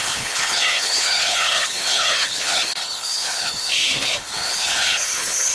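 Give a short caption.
High-speed rotary die grinder with a carving burr cutting wood, a high-pitched whine.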